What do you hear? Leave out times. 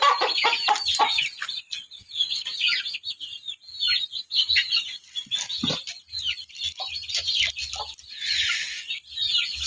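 Domestic chicks peeping continuously: many short, high, falling cheeps in quick succession.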